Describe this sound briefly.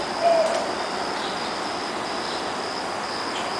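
Crickets trilling steadily on one high tone, with birds chirping and calling over it in short, scattered notes.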